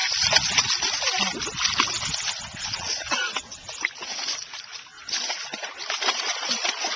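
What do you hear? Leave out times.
Dogs sloshing and splashing in shallow muddy water, one wallowing and rooting at the bank.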